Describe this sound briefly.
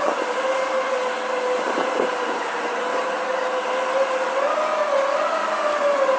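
The SLJ900/32 mobile bridge erecting machine running as it retracts, a steady machine drone whose pitch wavers slightly up and down.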